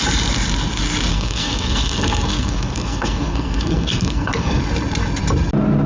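Garaetteok rice cake sticks sizzling in a nonstick frying pan, with a few sharp clicks of wooden chopsticks against the pan as the sticks are turned. Near the end the sizzling cuts off suddenly, leaving a low steady hum.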